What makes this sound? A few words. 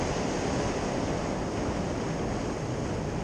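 sea waves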